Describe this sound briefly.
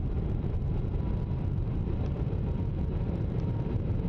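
Airliner cabin noise during the climb after takeoff, heard inside the cabin beside the wing engine: a steady low rumble of the jet engines and rushing air, with a faint steady hum above it.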